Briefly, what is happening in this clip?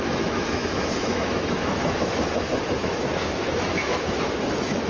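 A freight train of tank wagons rolling past, its wheels running steadily on the rails.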